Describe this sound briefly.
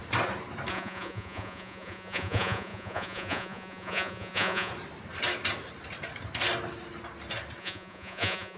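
Hydraulic crawler excavator working in rocky gravel.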